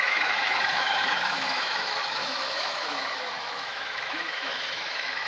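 Battery-powered toy train running on its track: the small electric motor and gears whir steadily.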